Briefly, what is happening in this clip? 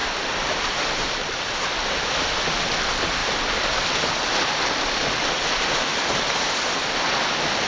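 Wind and choppy sea water on the microphone, with outboard-powered boats running past at speed.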